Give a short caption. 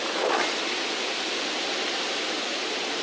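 Steady outdoor ambience.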